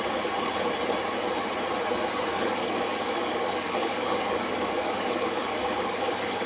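Pot of water heating at the boil on an electric cooktop: a steady rumbling hiss over a low, even hum.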